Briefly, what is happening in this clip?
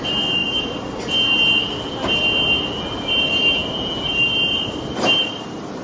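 Metro train door-closing warning.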